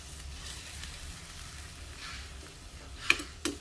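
Chicken strips and tofu frying in homemade teriyaki sauce in a pan, a steady faint sizzle. A little after three seconds in, a metal spoon knocks against the pan twice.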